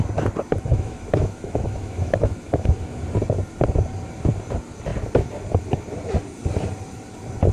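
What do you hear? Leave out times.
Vacuum cleaner running steadily.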